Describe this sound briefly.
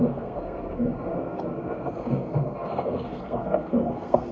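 Sea water rushing and splashing along the hull of a sit-on-top fishing kayak paddled downwind through choppy water, with frequent short sharp splashes from the paddle blades and waves slapping the hull.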